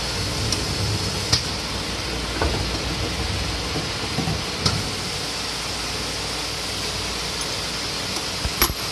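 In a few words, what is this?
valve seat cutter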